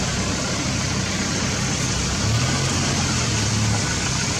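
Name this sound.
engine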